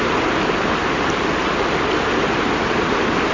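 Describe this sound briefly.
Azusa River's clear mountain water flowing over its gravel bed: a steady, even rushing.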